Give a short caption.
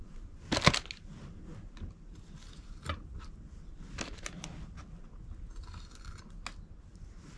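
Intermittent handling noises from food preparation: soft rustles and small clicks.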